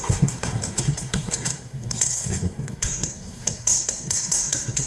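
Wire whisk beating thick banana bread batter in a stainless steel bowl, its wires clicking against the metal about four times a second.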